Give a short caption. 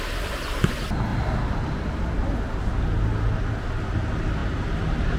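Outdoor city street ambience.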